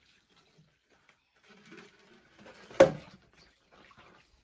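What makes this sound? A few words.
knock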